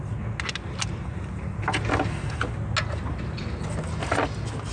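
Scattered metallic clicks and clinks of hand tools, a 15 mm socket and ratchet being handled and fitted onto the serpentine belt tensioner bolt, the loudest clink about four and a half seconds in, over a low steady hum.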